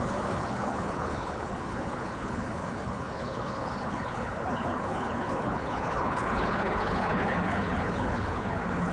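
Steady outdoor background hum with a few faint bird chirps.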